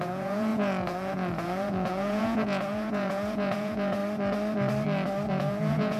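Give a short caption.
Modified off-road jeep's engine revved hard again and again.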